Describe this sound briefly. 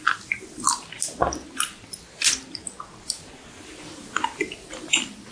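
Close-miked mouth sounds of eating a soft chocolate dessert off a skewer.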